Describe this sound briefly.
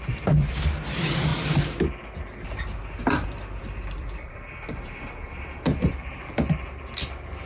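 Desk-handling sounds.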